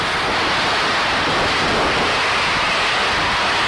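Passenger train running past close along a station platform: a loud, steady rush of wheel and air noise that overloads the microphone.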